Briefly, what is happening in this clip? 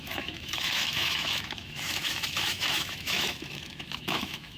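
Handling of a wire-mesh snake trap wrapped in a plastic feed sack: rustling plastic in several bursts and metal clinks and rattles.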